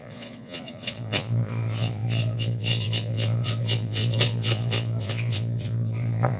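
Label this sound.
fish scaling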